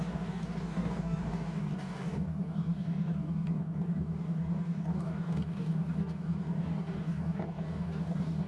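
Bass boat's motor running steadily at low speed, a constant droning hum whose low note shifts slightly about two seconds in.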